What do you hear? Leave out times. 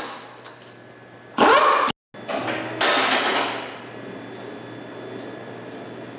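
Air impact wrench hammering in short bursts as it runs on and tightens the wheel's lug nuts.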